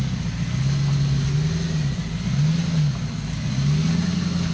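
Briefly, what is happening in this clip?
Off-road 4x4 engine revved up and down over and over.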